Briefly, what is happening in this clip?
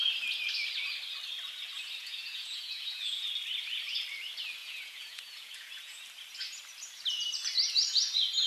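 A small songbird singing.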